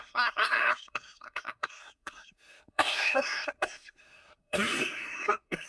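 Short bursts of wordless human vocal sounds, loud and broken by brief gaps, with bending pitch like a voice.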